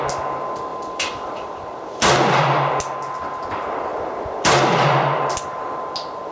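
Glock 19 9mm pistol fired in slow, aimed single shots: the tail of one shot fades, then two sharp cracks come about two and a half seconds apart, each with a long, slowly fading echo. Lighter clicks sound between the shots.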